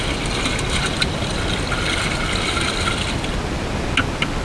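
Water being poured out of a plastic bait bucket, a steady splashing trickle that stops about three and a half seconds in. Two light clicks follow near the end.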